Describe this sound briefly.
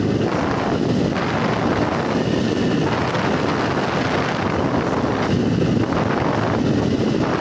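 Model airplane in flight, recorded on board: its motor and propeller run steadily under heavy wind rushing over the microphone.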